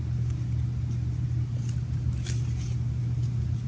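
A cloth boxing hand wrap rustling faintly as it is wound around the wrist, with a couple of soft scuffs about two seconds in, over a steady low hum.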